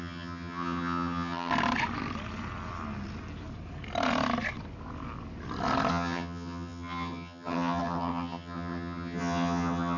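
American bison bull bellowing: a deep, continuous rumbling roar that swells louder and rougher about every two seconds, six times in all.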